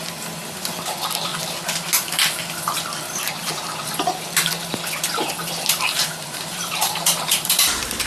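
Scissors snipping through a sheet of printed paper, a string of short, irregular cuts with the paper rustling as it is turned.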